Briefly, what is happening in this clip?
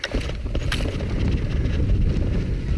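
Mountain bike ridden along a dirt forest singletrack, close to the microphone: knobby tyres rolling over roots, stones and rock, with the frame, chain and parts rattling and knocking over the bumps.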